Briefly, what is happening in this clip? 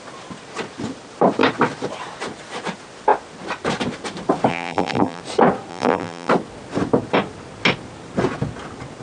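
Irregular wooden knocks and clatter as old barn loft floorboards and debris are handled on the wooden floor.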